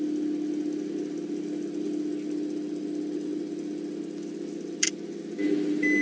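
Microwave oven running a roasting cycle: a faint, steady low hum with one short sharp click near the end.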